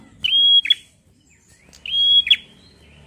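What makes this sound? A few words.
songbird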